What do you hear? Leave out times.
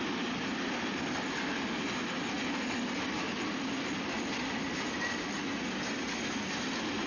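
Freight train of open-top coal wagons rolling past at close range: a steady, loud rumble and clatter of steel wheels on the rails, with a faint high squeal at times.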